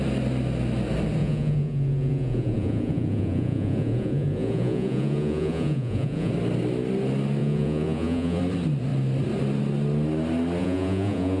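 BMW F800GT parallel-twin engine through an aftermarket Scorpion silencer, running under load on a rolling-road dyno. Its pitch climbs in long rising sweeps, with a short sharp drop about halfway through and another a few seconds later before it climbs again.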